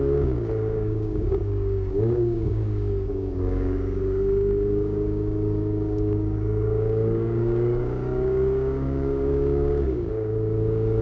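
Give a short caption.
Ferrari 488 Spider's twin-turbocharged V8 running under load with its exhaust loud. The engine note rises and falls as the car drives, and the pitch breaks and steps abruptly several times at gear changes.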